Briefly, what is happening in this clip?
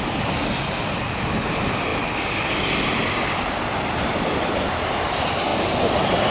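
Outdoor road traffic: a steady rumble that swells and eases several times as vehicles pass through the intersection.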